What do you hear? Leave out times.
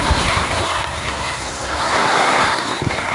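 Wind rushing over the microphone while skiing downhill.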